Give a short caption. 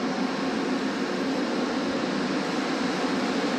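Rubber-tyred Montreal Metro train running alongside the platform: a steady loud rush with a low hum.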